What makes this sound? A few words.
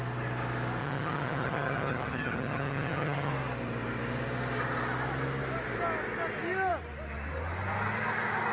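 car engine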